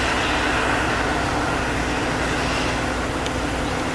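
Steady trackside background rumble and hiss with a faint low hum, unchanging throughout.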